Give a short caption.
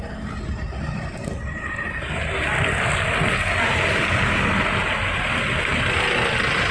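Slow traffic on a wet, flooded road heard from a car: a steady low engine rumble.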